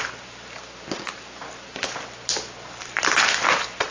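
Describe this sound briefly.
Green slime squeezed and kneaded by hand, giving irregular sticky crackles and pops as trapped air is pressed out.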